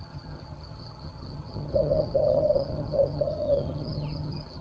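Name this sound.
dove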